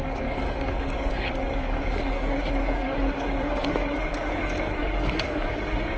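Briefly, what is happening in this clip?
Boom Racing BRX02 Land Rover Series III RC scale crawler driving over dry leaves: the steady whir of its electric motor and gears, with frequent small crackles and snaps of leaves and twigs under its tyres.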